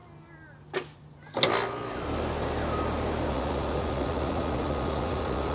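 An AC condenser's contactor snaps in, pushed closed by hand, and the compressor starts, running with a steady electrical hum and whooshing noise for about four seconds until it cuts off with a click as the contactor is let go. The compressor is starting through a newly fitted hard start kit (potential relay and start capacitor).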